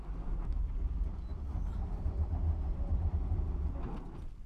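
2022 Infiniti QX80's 5.6-litre V8 working hard in four-low up a steep dirt hill, a deep rumble with a rough scrabbling wash over it. The stock street tires are failing to find grip. The noise eases off near the end.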